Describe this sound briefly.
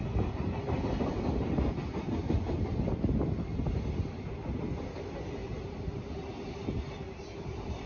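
Freight train of container wagons rolling past close by at speed, its wheels running steadily on the rails.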